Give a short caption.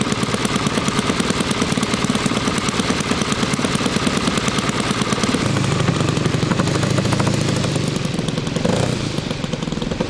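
Combustion engine of a large radio-controlled F4U Corsair model running on the ground with its propeller turning, a fast, even firing.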